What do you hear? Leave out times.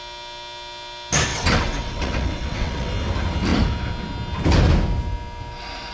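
Steady electrical hum with several constant whining tones from a stopped Tokyu 8500 series subway car.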